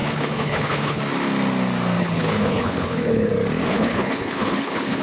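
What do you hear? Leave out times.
Toro CCR 2450 snowblower's two-stroke engine running on its own, its speed hunting.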